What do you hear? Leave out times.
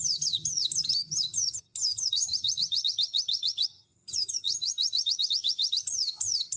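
White-eye (pleci) singing loudly.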